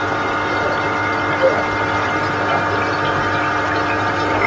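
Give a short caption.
Chicken karahi gravy simmering in a karahi over a gas flame: faint, steady bubbling under a constant hum.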